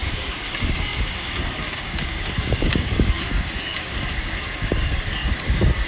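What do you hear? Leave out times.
Battery-powered Barbie Cadillac Escalade EXT ride-on toy car driving along an asphalt street: an uneven low rumble of its plastic wheels on the road with a thin, steady motor whine over it.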